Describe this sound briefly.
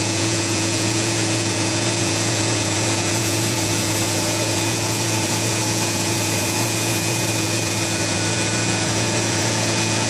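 Yuan Lung YL-15302-R+B CNC router machining a wood panel: the spindles and cutters run steadily, a continuous mechanical hum with a high steady whine over it.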